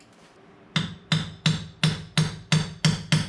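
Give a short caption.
A sharp snap from end nippers cutting a finish nail that blew out through the door jamb.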